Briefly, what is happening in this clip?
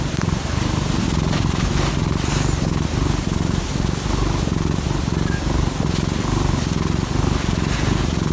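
Domestic cat purring faintly and steadily while its scalp is pinched and massaged.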